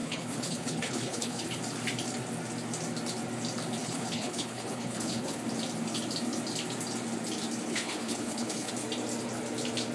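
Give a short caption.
Tap water running steadily into a darkroom tray, with small splashes and clicks as hands move sheets of film about in the water.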